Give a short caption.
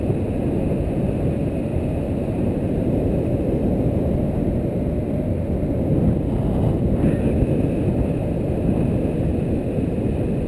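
Wind from the airflow of paragliding flight buffeting the pilot's camera microphone: a loud, steady, low rushing noise.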